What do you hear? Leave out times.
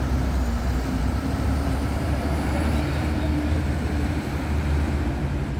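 NPM intercity coach's diesel engine running steadily as the bus pulls away at low speed.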